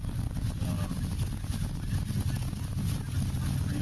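Steady low rumble of a car's engine and running noise heard from inside the cabin while it creeps along in stop-and-go traffic.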